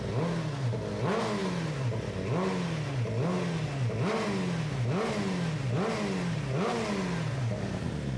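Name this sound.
motorcycle engine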